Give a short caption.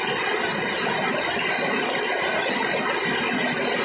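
Heavy rain pouring steadily onto foliage, an even, unbroken hiss.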